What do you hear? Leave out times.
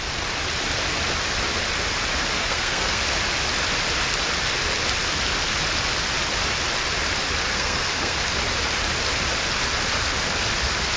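Steady rushing hiss of splashing water.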